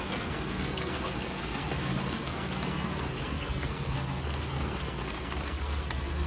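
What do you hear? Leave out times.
Steady rain falling and pattering on the yard and patio surfaces, an even hiss.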